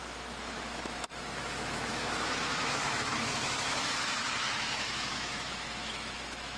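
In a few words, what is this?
car tyres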